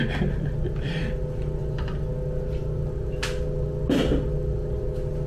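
A steady low hum with a few faint light clicks, and one sharp knock about four seconds in.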